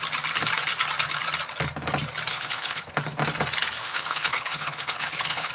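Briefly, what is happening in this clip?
Wire whisk beating thick cornbread batter in a stainless steel mixing bowl, working in the melted butter: fast wet scraping with a rapid clicking of the wires against the bowl.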